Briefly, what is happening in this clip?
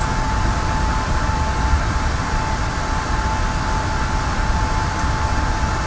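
Steady background noise picked up by an open video-call microphone: an even hiss with a low rumble and a constant high-pitched tone throughout.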